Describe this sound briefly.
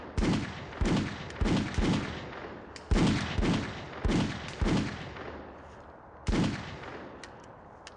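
A gunfight: about twenty gunshots, each with a short echoing tail.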